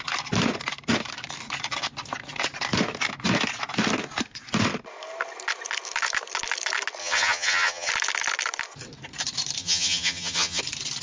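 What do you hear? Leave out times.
Plastic lip gloss tubes and lip balm packages clacking and tapping as they are handled and dropped into a plastic storage bin, with plastic wrappers crinkling.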